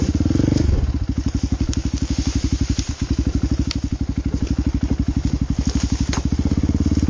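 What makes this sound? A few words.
dirt bike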